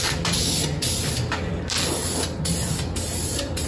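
Compressed air hissing from a blow gun at a tractor fuel tank opening, faint and on and off with short breaks.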